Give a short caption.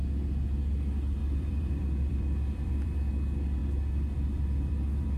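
Cabin noise inside an Airbus A320-200 descending to land: a steady roar of engines and airflow with a heavy low drone and a faint steady whine.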